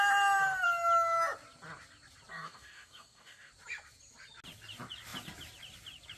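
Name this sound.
rooster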